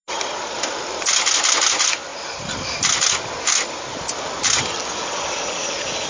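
Camera shutter firing in rapid bursts: a run of about eight quick clicks, then a run of about four, then two single clicks.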